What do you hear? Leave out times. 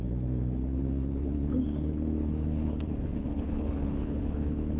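Kawasaki ZX-10R's inline-four engine running under way.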